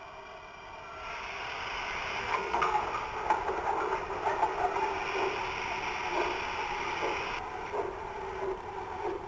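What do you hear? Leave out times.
Model railway trains running along the track with a steady rhythmic beat: first a small model steam tank locomotive pulling goods wagons past.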